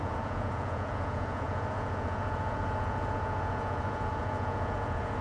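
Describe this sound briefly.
New Flyer DE60LF hybrid articulated bus under way with its Caterpillar C-9 diesel and GM-Allison EP50 hybrid drive running.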